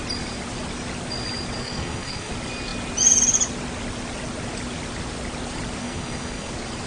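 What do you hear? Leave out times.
Forest stream rushing steadily over rocks and a small waterfall.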